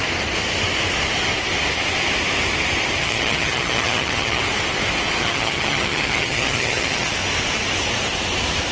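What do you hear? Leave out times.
Loud, steady rush of water falling over a dam.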